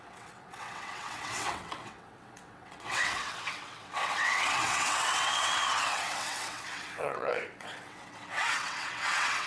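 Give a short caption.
Cordless drill boring a pilot hole through soft metal plate, run in several bursts with the motor's whine rising and falling in pitch.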